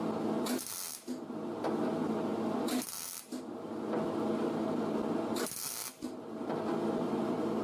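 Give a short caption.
MIG welder stitch welding thin auto body sheet steel overhead.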